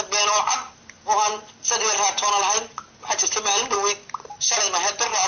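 Speech only: a man talking in Somali, in phrases broken by short pauses.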